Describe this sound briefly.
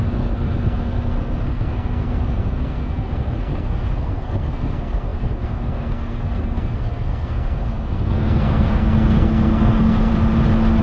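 Yamaha Tracer 9 GT+ motorcycle's three-cylinder engine running at a steady highway cruise, heard from the rider's seat under wind and road noise.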